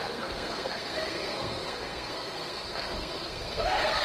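Audience murmur and faint voices in a lull between rounds of applause, with the applause swelling up again right at the end.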